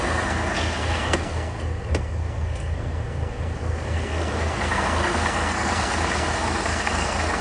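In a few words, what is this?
truck engine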